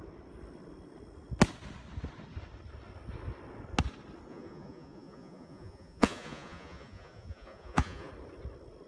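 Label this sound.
fireworks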